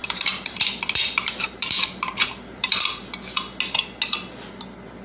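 A spoon scraping and tapping against the inside of a clear plastic bowl, knocking chopped vegetables out into another bowl: a quick, irregular run of clicks and scrapes that dies away near the end.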